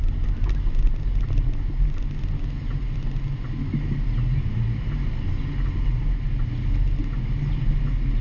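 Low, steady rumble of a car driving slowly, picked up by a camera mounted on the outside of the car, with wind buffeting the microphone.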